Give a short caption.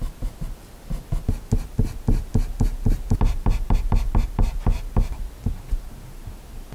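Prismacolor colored pencil scratching across drawing paper in rapid short strokes.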